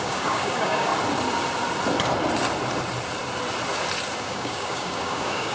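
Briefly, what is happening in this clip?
Indoor swimming pool sound: choppy pool water lapping and sloshing at the edge close to the microphone, over a steady noisy hiss.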